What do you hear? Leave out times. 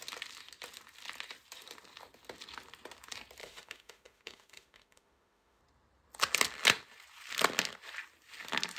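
Hands squeezing and crushing dry soap pieces packed with starch: dense crunchy crackling and crumbling that swells and eases with each squeeze.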